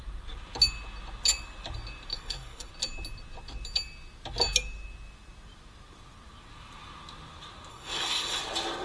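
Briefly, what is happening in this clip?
Scattered light clicks and taps with some rubbing, a hand tool working against metal engine parts around a car's crankshaft pulley and oil pan.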